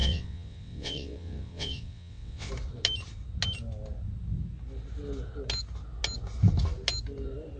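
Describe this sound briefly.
Buttons on a handheld TDB1000 key programmer being pressed one after another, each press giving a short click-beep, about a dozen presses at uneven intervals as the menu is scrolled.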